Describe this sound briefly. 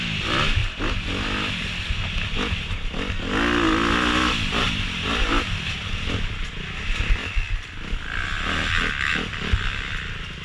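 Dirt bike engine ridden hard on a rough track, its revs climbing and dropping over and over as the rider works the throttle and gears.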